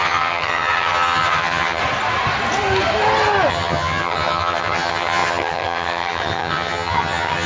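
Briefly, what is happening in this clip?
Basketball game on a hardwood gym floor: sneakers squeak in many short chirps as players run, the ball knocks on the floor, and voices carry around the gym.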